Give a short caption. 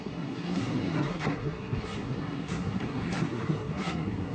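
Electric commuter train running past, a steady rumble of wheels on rail with many sharp clicks as the wheels cross rail joints and points.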